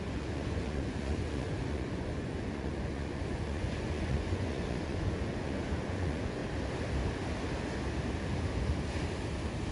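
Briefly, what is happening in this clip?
Ocean surf: large waves breaking and a steady wash of whitewater, with wind buffeting the microphone and adding a low rumble.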